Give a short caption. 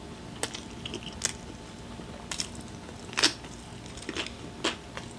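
Close-miked chewing of a pan-fried dumpling.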